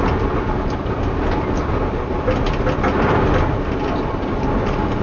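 A vehicle driving along a road: a steady low rumble of engine and tyres, with scattered light knocks.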